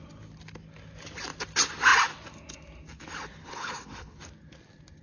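White PVC pipe insert being pressed and twisted down into a hole cut in foam and plastic sheeting: short rasping scrapes, the loudest about one and a half seconds in and another about three seconds in.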